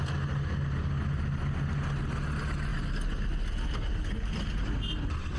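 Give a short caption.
Excavator's diesel engine running steadily with a loud, low note.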